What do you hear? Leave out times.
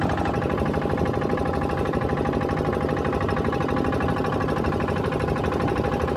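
A small boat's diesel engine running steadily under way, with a fast, even knocking rattle and a steady hum.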